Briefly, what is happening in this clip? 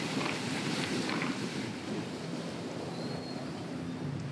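Sparkling water poured over ice in a glass, fizzing and popping.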